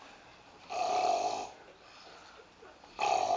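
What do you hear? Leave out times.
Exaggerated stage snoring by a young actor lying in bed.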